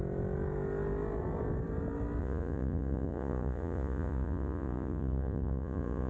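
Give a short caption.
Kawasaki Ninja 250R's parallel-twin engine under way.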